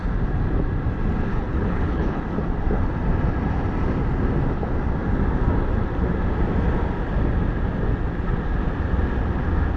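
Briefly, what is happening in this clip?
A Honda Titan 125's single-cylinder four-stroke engine running steadily at highway cruising speed, heard from the rider's seat along with wind and tyre noise.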